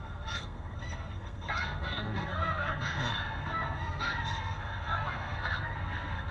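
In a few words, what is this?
snow goose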